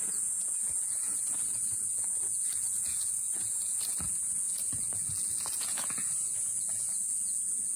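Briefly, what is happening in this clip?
Steady high-pitched drone of insects in the bush, with scattered crackles and rustles of grass and twigs as an African elephant browses and steps close by.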